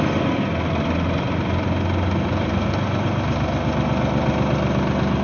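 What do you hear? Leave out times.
Sonalika DI 60 RX tractor's diesel engine running steadily while its hydraulics hold the tipping trailer raised to dump a load of soil.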